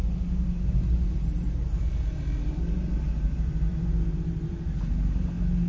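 2019 Mazda MX-5 Miata's 2.0-litre four-cylinder engine running at a steady pitch, heard from inside the cabin over a low rumble of road and wind noise.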